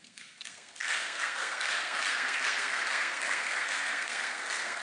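Audience applauding: a few scattered claps, then about a second in the clapping swells abruptly into full, steady applause.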